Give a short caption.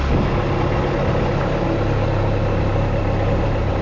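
Bobcat S185 skid steer's turbo diesel engine running steadily.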